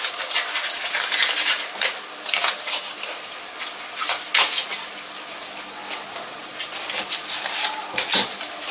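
A deck of oracle cards being shuffled by hand: soft, irregular clicking and riffling of card edges, with a few sharper snaps and the loudest one near the end.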